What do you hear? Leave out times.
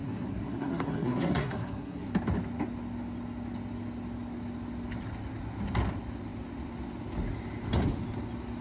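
Mack LEU garbage truck with a McNeilus Contender body and Curotto-Can arm idling with a steady engine hum.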